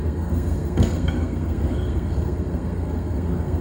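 Rubber spatula stirring thick oat and date cookie dough in a glass bowl, with a single knock about a second in, over a steady low hum.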